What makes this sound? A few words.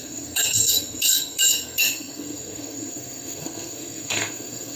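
saucepan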